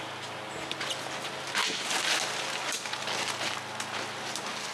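Twigs and brush snapping and rustling in leaf litter, with two sharp snaps about two and three seconds in, the first the loudest, among fainter scattered cracks.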